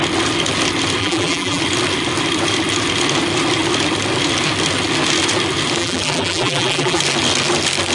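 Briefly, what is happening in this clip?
Steady rushing wind and tyre-on-road noise from a road bicycle being ridden, heard through a bike-mounted camera, with a constant low hum beneath.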